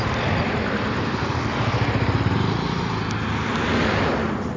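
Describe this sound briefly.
Road traffic passing on a highway bypass.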